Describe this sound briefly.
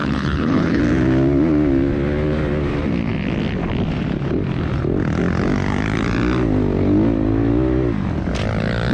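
Dirt bike engine at race pace, heard from the bike's onboard camera: its pitch climbs and drops back over and over as the throttle is worked and gears are shifted, over a steady rush of wind and track noise.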